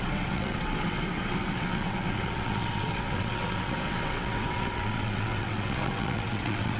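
Light dump truck's diesel engine running steadily with a deep even hum while its hydraulic hoist tips the loaded bed to dump soil.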